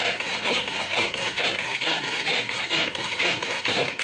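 Manual food chopper cutting up an onion and a garlic clove: a fast, even run of rasping strokes, several a second.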